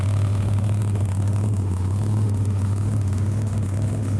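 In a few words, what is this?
car engine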